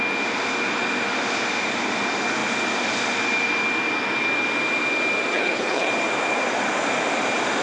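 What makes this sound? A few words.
jet engine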